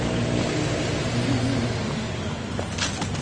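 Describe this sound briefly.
Steady low engine rumble of road traffic running throughout.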